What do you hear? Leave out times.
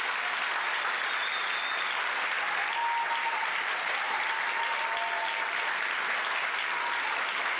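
Theatre audience applauding steadily.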